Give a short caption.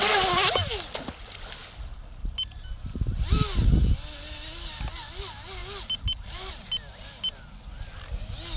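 Motor of a small radio-controlled catamaran speed boat running across the water, its whine rising and falling in pitch as the throttle is worked through turns. Wind gusts on the microphone, and the sound briefly cuts out many times.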